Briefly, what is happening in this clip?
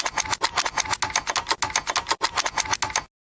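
Computer keyboard typing.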